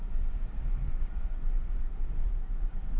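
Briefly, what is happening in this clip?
Car driving on the road, heard from inside the cabin.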